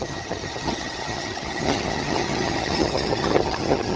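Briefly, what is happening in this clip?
Transport for Wales Class 158 diesel multiple unit pulling out and passing close by.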